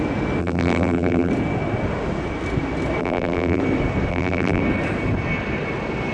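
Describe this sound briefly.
Jet engines of a China Airlines Airbus A330 at takeoff thrust during the climb-out, a steady loud roar with a high whine that slowly falls in pitch as the aircraft climbs away.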